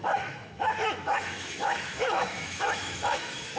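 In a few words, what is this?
dog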